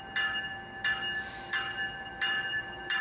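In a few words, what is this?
locomotive bell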